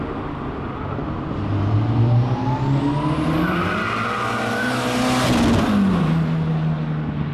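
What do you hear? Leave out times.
Car engines accelerating hard one after another, each revving up through gear changes with the pitch climbing and dropping back at each shift.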